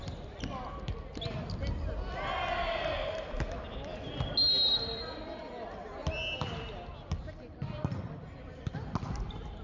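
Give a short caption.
Volleyball being played in a large, echoing gymnasium: players' voices calling out at intervals, mixed with repeated thumps of the ball being hit and bounced on the wooden floor.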